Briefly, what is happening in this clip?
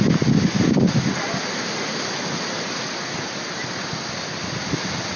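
Hurricane Sandy's winds.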